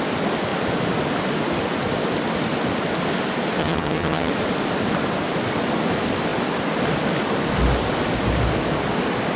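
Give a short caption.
Fast-flowing river rushing over rocks in shallow rapids.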